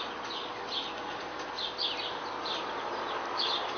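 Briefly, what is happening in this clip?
Birds chirping.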